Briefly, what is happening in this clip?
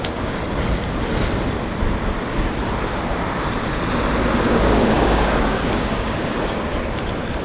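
Wind rushing over the microphone and tyre noise from an electric bike riding along a paved path, with a faint motor whine that slowly drops in pitch.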